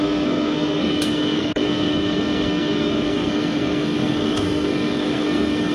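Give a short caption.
Steady electrical machine hum from an idle TIG welding station.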